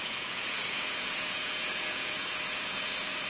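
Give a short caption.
Service lift descending inside a Vestas V80 wind-turbine tower: its electric hoist runs with a steady hissing whir and a faint low hum.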